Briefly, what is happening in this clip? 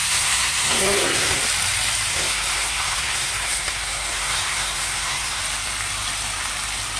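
Food frying in hot oil in a black kadai, with a metal spatula clacking and scraping against the pan.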